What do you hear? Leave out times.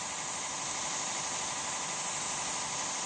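Compressed-air siphon-feed spray gun hissing as it sprays wood finish, cutting out for a moment a few times as the trigger is released, over the steady drone of an air compressor running.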